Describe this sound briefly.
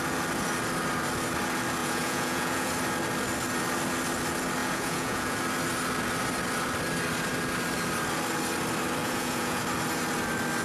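Snowmobile engine running steadily while under way.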